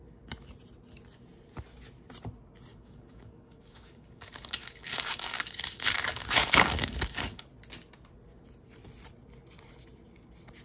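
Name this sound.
card pack wrapper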